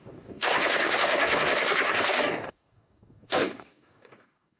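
Heckler & Koch G3 7.62x51mm rifle firing on full automatic: one unbroken burst of rapid shots lasting about two seconds. A single loud shot follows about a second later.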